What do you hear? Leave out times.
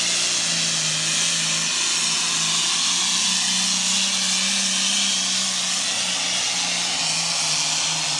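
Competition tractor-pull tractor's engine running hard, a loud steady drone whose pitch wavers slightly, over a heavy rushing hiss.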